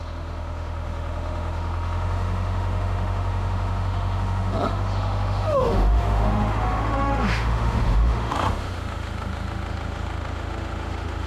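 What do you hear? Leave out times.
Tractor engine running steadily at idle, with a low even chugging.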